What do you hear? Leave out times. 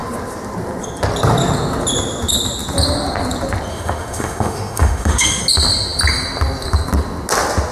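Sports hall sounds during volleyball: a ball bouncing on the hard court floor in short series, sneakers squeaking, and players' voices echoing in the large hall.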